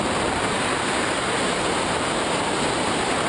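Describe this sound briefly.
Steady, loud wind rushing over the microphone of a tandem hang glider in flight.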